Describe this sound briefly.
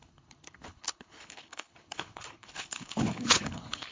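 Tape and the flaps of a cardboard trading-card deck box being pulled and torn open by hand.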